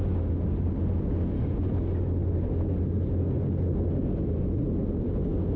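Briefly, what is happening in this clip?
Freight train rolling along, heard from aboard one of its cars: a loud, steady rumble of wheels and car body.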